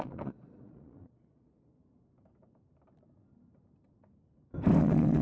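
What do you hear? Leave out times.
Small two-stroke engine being pull-started.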